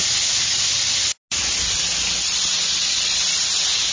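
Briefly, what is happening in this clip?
Air-powered Central Pneumatic spray gun with a bottom cup spraying contact adhesive, a steady loud hiss of compressed air.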